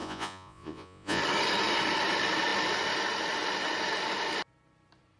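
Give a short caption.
Small electric food chopper grinding rolled oats into flour: a few plastic clicks as the lid is fitted and pressed.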